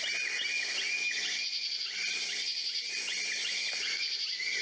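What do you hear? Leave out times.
A chorus of night-singing insects.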